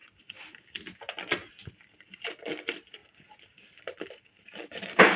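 Plastic shrink-wrap being peeled and torn off a cardboard box: scattered light crinkles and ticks, then a louder tearing crackle about five seconds in.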